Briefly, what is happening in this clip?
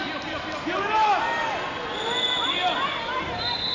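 Wrestling shoes squeaking on the mat during a scramble, many quick chirps.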